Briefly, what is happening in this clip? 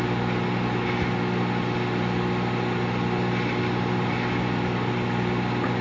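Danby Designer microwave oven running: a steady electrical hum with fan noise. There is no crackling or sparking from the small ball of aluminium foil inside.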